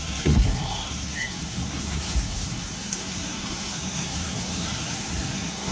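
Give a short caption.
A steel pipe being twisted and worked into a drilled hole in a wooden post.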